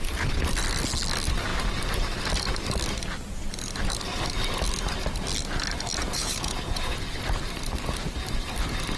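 A loud hiss at the start that fades away over about three seconds, then quick irregular clicking from a spinning fishing reel being cranked while a small catfish is reeled in.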